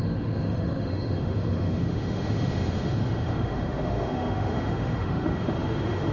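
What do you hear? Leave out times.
Steady drone of city traffic on a wet road: buses, cars and motorbikes running past, with tyre noise on the wet asphalt.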